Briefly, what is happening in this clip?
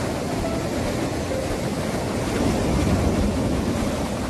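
Steady rush of sea surf and wind, with no sudden events.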